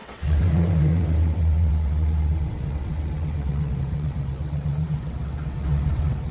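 2006 Chevy 5.3 Vortec V8 cranking briefly and catching, revving up for about a second, then settling into a steady idle. It runs without an exhaust-leak tick, now that the exhaust manifold gaskets are new.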